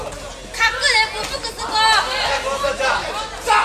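Several high-pitched voices shouting and chattering over one another, with no clear words.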